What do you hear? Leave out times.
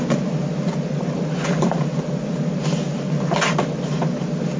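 Pages of a handmade paper journal being turned by hand: a few brief paper rustles and flaps.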